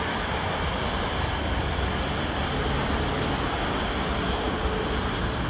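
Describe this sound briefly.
Steady jet engine noise from a twin-engine business jet landing and rolling out on the runway.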